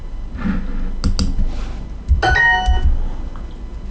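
Two mouse clicks on word tiles a little over a second in, then a short bright chime about two and a half seconds in: the Duolingo app's correct-answer sound, marking the translation as right.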